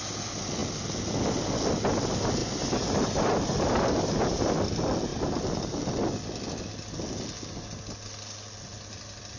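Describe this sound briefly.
Tractor engine running steadily under load while pulling a seedbed cultivator, a constant low hum.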